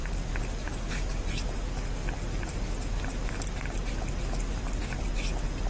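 A cat licking jelly from a small plastic cup: rapid faint wet tongue clicks, with a few louder slurps, about a second in and again near the end.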